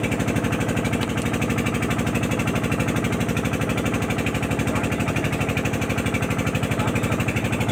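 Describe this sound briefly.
Motor of a wooden river longboat running steadily and loud, with a fast, even beat.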